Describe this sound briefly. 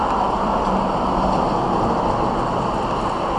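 Steady roadside traffic noise from passing motorbikes and vehicles.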